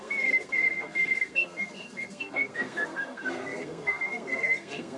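A person whistling a tune: a run of short, clear notes stepping up and down, about three a second.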